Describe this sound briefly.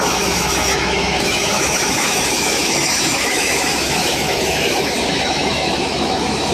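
Mobile band sawmill running steadily: a loud, even mechanical noise from the saw's drive and blade, with some metallic squeal.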